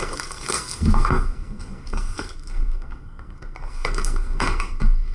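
Scattered small clicks and taps of hands handling a hockey-card box and its cards, opening the packaging, with a quieter stretch in the middle.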